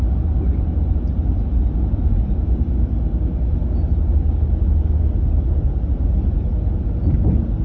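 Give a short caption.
Steady low road and engine rumble heard from inside a moving vehicle.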